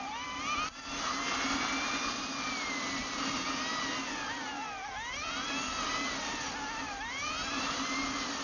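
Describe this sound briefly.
1996 Yamaha Phazer snowmobile's two-stroke twin engine running at speed along a trail, its pitch rising and falling again and again as the throttle is worked, with wind hiss on the microphone.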